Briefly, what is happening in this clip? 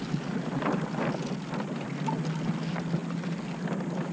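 Small sailing catamaran under way under spinnaker: water rushing and lapping along the hulls with light wind on the microphone. A steady low hum runs underneath, with occasional small ticks.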